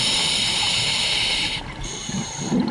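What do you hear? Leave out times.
Scuba diver breathing through a regulator underwater.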